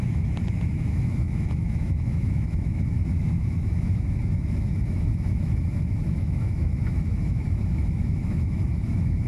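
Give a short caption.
Steady low rumble of a jet airliner heard from inside the passenger cabin on approach with the wing flaps extended, with a faint steady high whine over it.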